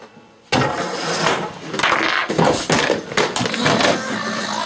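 The clatter of a homemade chain-reaction contraption: a metal socket rattling down a tube, then a quick run of knocks and thuds as a can rolls and a row of books topples one after another. It starts suddenly about a second in and settles to a low steady noise near the end.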